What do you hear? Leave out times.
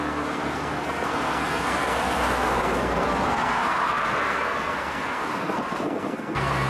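Road traffic: car engines running and passing over a steady rush of road noise.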